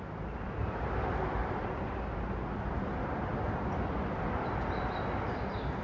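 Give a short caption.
Hokuso Railway 7500 series electric train approaching and pulling into the platform.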